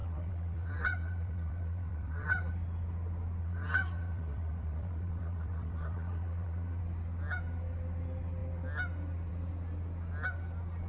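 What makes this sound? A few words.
goose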